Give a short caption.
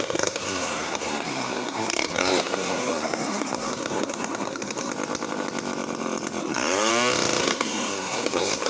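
Vintage Danarm large-displacement two-stroke chainsaw running just after starting.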